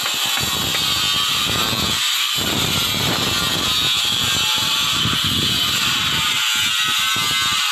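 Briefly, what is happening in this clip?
Handheld angle grinder cutting through a corrugated steel deck sheet: a steady loud whine and grinding hiss, its pitch wavering as the disc bears into the metal.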